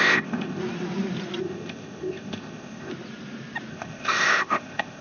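Barn owls in a nest box giving two short, breathy hissing calls about four seconds apart, with faint scratching and ticking from movement on the nest litter between them.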